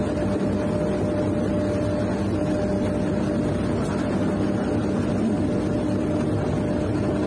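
Sumitomo SH250 excavator's diesel engine and hydraulics running steadily as the arm and bucket are worked, heard from inside the cab, with a steady whine over the engine drone.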